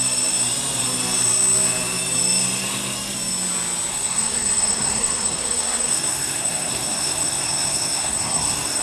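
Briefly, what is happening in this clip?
Xaircraft X650 quadcopter in flight: its motors and propellers hum with a steady high whine, the pitch wavering as the motors speed up and slow down.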